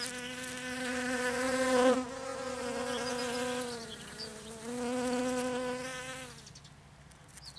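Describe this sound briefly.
Honeybees buzzing in flight close to the microphone as they forage in a flower.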